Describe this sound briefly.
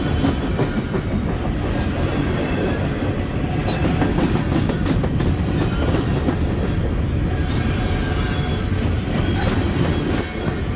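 Empty coal cars of a Union Pacific train rolling past: a steady rumble of steel wheels on the rails, with a stream of clicking wheel beats.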